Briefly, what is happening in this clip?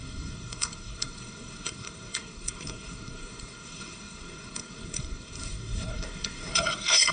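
Small metallic clicks and clinks of valve keepers and a lever-type valve spring compressor being worked on a cylinder head.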